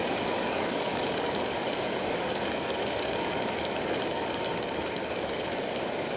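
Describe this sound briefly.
Buell 1125R's V-twin engine running at road speed under a heavy rush of wind and road noise.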